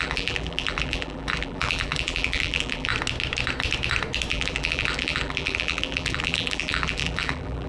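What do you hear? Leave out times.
Typing on a TKD Cycle 7 custom mechanical keyboard with BSUN Raw linear switches, DCX keycaps and an aluminium plate, built with gasket strips and case foam: rapid keystroke clacks with a couple of short pauses.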